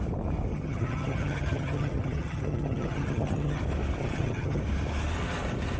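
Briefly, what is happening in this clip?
Four-wheel-drive vehicle driving over sand: a steady, loud low rumble of engine and tyres, with wind buffeting the microphone.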